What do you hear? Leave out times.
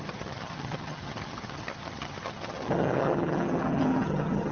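Thunderstorm: steady hiss of rain.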